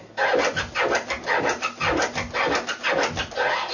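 Turntable scratching on a vinyl record, cut in and out with the mixer's crossfader set to hamster. This is the boomerang scratch (slice, stab, reverse slice, reverse stab) played in varied timings, a rapid run of short chopped notes.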